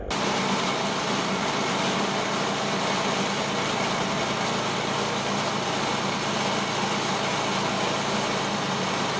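Woodland Mills portable bandsaw sawmill's engine running steadily.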